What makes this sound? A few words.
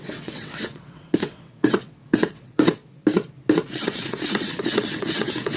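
paint stirring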